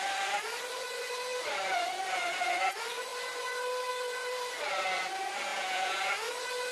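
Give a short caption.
Handheld wood router on a flattening sled, cutting across a cured epoxy-and-wood tabletop.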